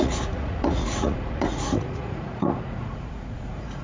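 Knife blade scraped down a bamboo cane under pressure, shaving the inner layer into fine tinder: about seven short scraping strokes, roughly two a second, the last and loudest about two and a half seconds in, then the scraping stops.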